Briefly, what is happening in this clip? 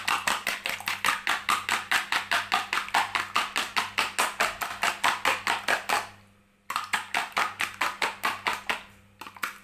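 Raw egg being beaten by hand in a plastic bowl.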